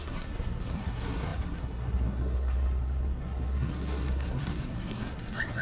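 Car rolling slowly with its window open: a steady low rumble of engine and road noise, with wind buffeting the microphone.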